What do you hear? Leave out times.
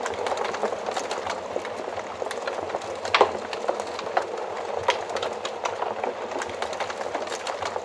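Log fire crackling in a fireplace.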